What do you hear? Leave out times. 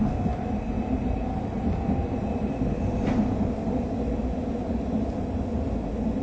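Fukui Railway Fukubu Line tram running, heard from inside the car: a steady rumble of wheels on rail and the car's running gear.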